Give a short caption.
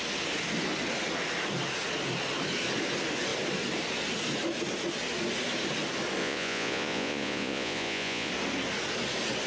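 Pressure washer jet of water blasting against a tractor's steel wheel rim and tyre: a steady, loud hiss of spray spattering off the wheel.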